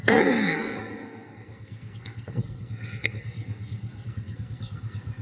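A short, loud throaty vocal sound from a person about half a second in, falling in pitch like a cough or clearing of the throat, then a low hum pulsing about four times a second with faint high chirps.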